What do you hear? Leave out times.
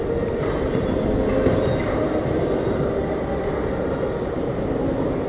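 Steady, even background noise of an indoor show-jumping arena's hall, with no clear beat or single event standing out.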